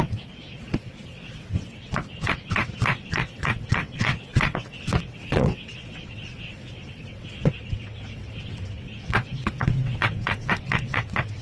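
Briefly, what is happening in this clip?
Kitchen knife slicing a nectarine and a red dragon fruit on a wooden cutting board.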